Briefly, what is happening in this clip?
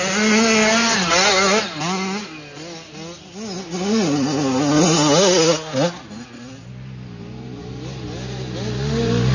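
Small youth dirt bike engines revving hard as several bikes climb past one after another, each swelling and fading with the pitch rising and falling through throttle and gear changes.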